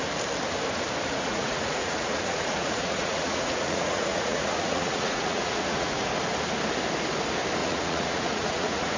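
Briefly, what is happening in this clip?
River water pouring over a weir.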